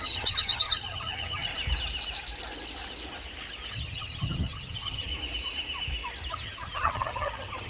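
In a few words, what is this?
turkey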